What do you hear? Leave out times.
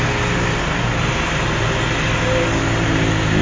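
Electric heat gun blowing steadily, a hot-air blower used to heat-shrink window tint film onto a car windshield.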